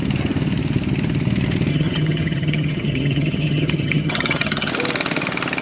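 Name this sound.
boat engine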